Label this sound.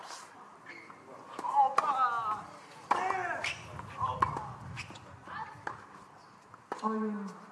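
tennis ball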